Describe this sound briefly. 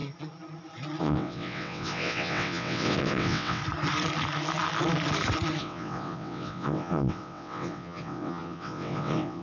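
Wild giant honeybees (Apis dorsata) from a sialang tree nest buzzing steadily around the tree.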